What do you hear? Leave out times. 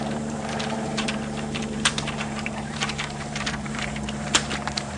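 Bucket truck engine running steadily, with irregular sharp clicks and knocks over it from work on a wooden utility pole.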